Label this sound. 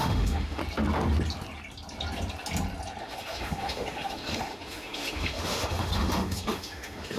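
water spray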